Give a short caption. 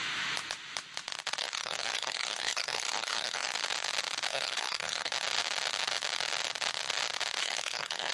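Red Rhino 'Twilight Fright' ground fountain firework.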